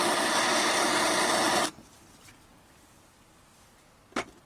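Small handheld butane cooking torch burning with a loud, steady hiss as it heats a brass ferro rod handle; the flame cuts off abruptly about two seconds in. A single short click follows near the end.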